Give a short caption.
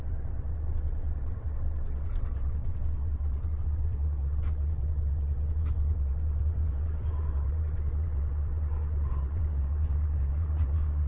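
The Mercedes-Benz O 404 coach's 380 hp diesel engine idling steadily, a low rumble heard from inside the passenger cabin.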